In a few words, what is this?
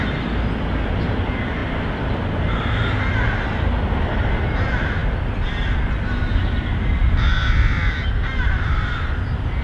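birds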